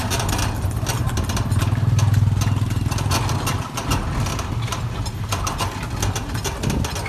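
A small motorbike engine running close by, loudest about one and a half seconds in, over frequent clicks and knocks from the moving horse cart.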